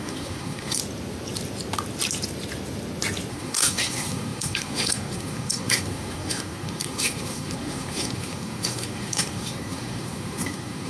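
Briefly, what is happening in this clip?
Clear jelly slime squeezed and stretched by hand, giving off scattered sticky clicks and pops at irregular moments.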